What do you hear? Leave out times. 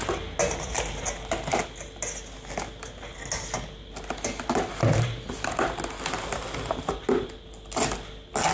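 Plastic cling film being pulled from its boxed roll and stretched over a glass bowl, crinkling and rustling with irregular sharp crackles.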